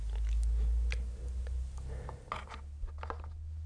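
Wooden chess pieces being handled during a capture on a wooden board: a few faint clicks as the pieces are lifted and set down. A low rumble swells and fades over the first two seconds.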